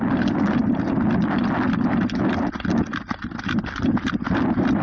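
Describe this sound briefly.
Strong crosswind buffeting the microphone, with running footsteps crunching on desert gravel.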